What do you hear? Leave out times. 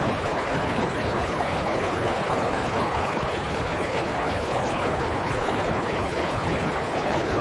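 A rocky stream rushing over a low ledge into small whitewater rapids: a steady, unbroken rush of water.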